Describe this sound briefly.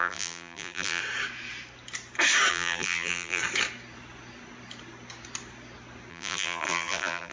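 Ratchet tie-down strap being cranked tighter, its ratchet mechanism clicking in runs of quick clicks, with a man's voice crying out and laughing between the runs.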